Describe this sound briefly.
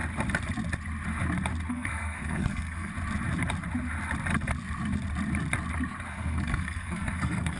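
Wind buffeting the microphone of a camera mounted on a racing double scull, over water rushing past the hull as the boat is rowed. The noise is loud and unbroken, with a heavy low rumble.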